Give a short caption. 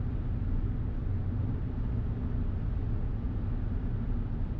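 Steady low drone of tyre, road and engine noise inside a Suzuki Hustler's cabin while it cruises through a highway tunnel, with a faint even hum underneath.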